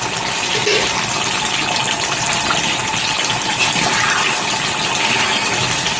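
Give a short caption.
Saba banana pieces simmering in coconut milk in a pan: a steady hiss, broken by a few sharp clicks of a spoon against the pan as it is stirred.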